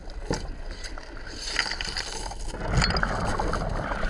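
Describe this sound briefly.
Water rushing and sloshing around a camera in a waterproof housing as a scuba diver goes under and descends.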